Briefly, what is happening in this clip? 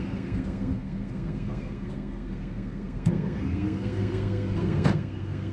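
Diesel engine of a container-handling machine running steadily, its note changing as it works.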